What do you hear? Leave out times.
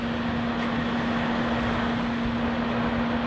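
Severe thunderstorm with high winds and torrential rain: a steady rushing noise of wind and wind-driven rain.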